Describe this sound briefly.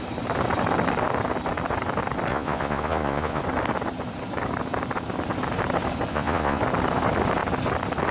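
Off-road vehicle driving along a gravel road: steady wind buffeting on the microphone over the rumble of the tyres and engine.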